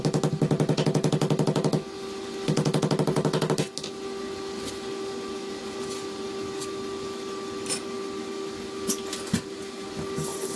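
Meat tenderizer mallet pounding deer backstrap flat on a plastic cutting board: a run of rapid blows lasting about two seconds, then after a short pause another run of about a second. A steady hum and a few light knocks follow.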